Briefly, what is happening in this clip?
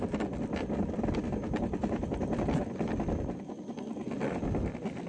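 Steady rolling rumble and rattle of an unpowered gravity scooter's wheels and frame on asphalt as it coasts downhill, with frequent small knocks.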